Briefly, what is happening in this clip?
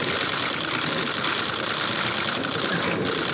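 Many press photographers' camera shutters clicking rapidly and overlapping in continuous bursts.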